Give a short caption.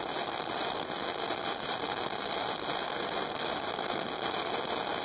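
Harbor Freight flux-core wire-feed welder arc running one continuous bead on thicker steel plate.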